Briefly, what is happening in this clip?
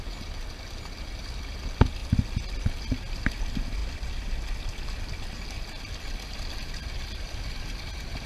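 A small stream trickles and splashes down a bank into a creek, a steady running-water sound.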